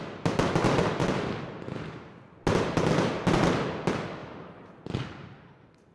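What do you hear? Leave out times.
Professional fireworks display.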